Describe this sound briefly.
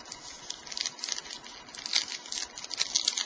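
Wrapper of a Panini football trading-card pack being torn open and handled, an irregular run of crinkling and crackling rustles with scattered sharper snaps.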